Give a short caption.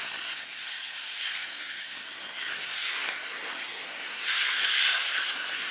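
Small waves breaking and washing up a pebbly shingle beach.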